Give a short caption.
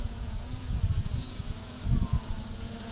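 XK X350 quadcopter's propellers buzzing as it flies low, a steady whine that rises and falls slightly in pitch as the motors adjust.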